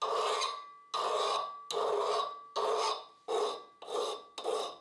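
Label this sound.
file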